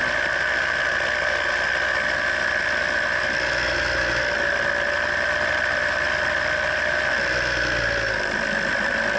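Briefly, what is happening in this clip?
A paramotor's engine and propeller run steadily in flight, a loud drone with a high whine.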